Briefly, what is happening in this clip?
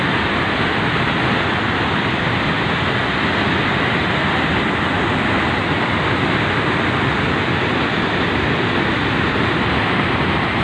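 Water rushing through the open spillway gates of a dam: a loud, steady rush that does not change.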